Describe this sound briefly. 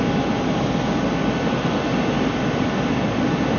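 Boeing 737-800's CFM56 turbofan jet engines running.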